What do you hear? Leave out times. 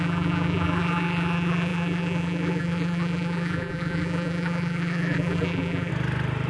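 1974 John Deere 140 garden tractor engine running steadily under load as the tractor pushes dirt with its front blade.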